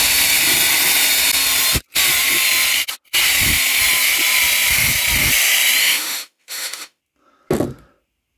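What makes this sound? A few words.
wire brush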